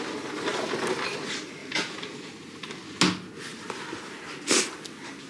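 Handling noise and footsteps in a small room: rustling, a sharp click a little over three seconds in, and a short brush of jacket fabric against the microphone near the end.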